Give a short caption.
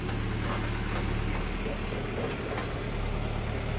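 Backhoe loader's diesel engine running steadily.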